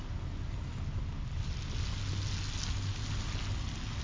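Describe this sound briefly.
Rainy outdoor street ambience: a steady low rumble of wind on the microphone.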